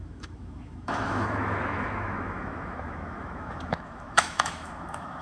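Road traffic: a steady rush of passing vehicles with a low hum, starting abruptly about a second in. Three sharp clicks come near the end, the loudest just before the end.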